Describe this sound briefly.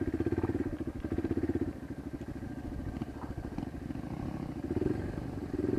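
Yamaha dirt bike engine on single track.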